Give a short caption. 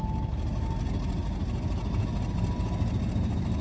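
Heritage diesel locomotive's engine running with a heavy low rumble.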